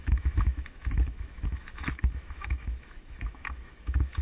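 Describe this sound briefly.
Mountain bike ridden at speed over a dirt and sand forest track: wind buffets the action camera's microphone while the tyres roll over the ground, with frequent short rattles and knocks from the bike over bumps.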